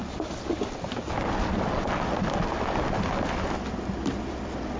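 Blue lay-flat irrigation hose being pulled and dragged across dry, weedy ground: a dense crackling rustle that builds about a second in and eases off after about four seconds, with one sharper knock near the end.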